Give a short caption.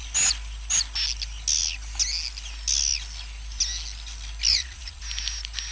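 A colony of swiftlets chirping.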